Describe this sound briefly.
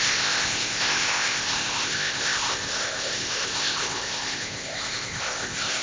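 High-pressure water spray from a nozzle on a hose, hissing as it jets onto the removed pulsator and lint filter of a top-loading washing machine.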